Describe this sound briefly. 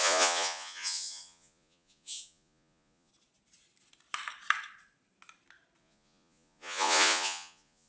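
Small plastic toy accessories being handled and set down on a hard floor: five short separate clatters and rustles.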